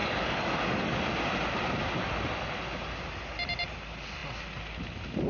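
Quarry rock blast: a loud rumble, strongest at the start, that rolls on and slowly fades over several seconds. A brief high beep sounds about three and a half seconds in.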